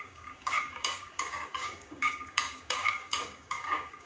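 Metal spoon knocking and scraping in a frying pan while stirring cashews and almonds, the pan ringing with each tap, about two or three taps a second.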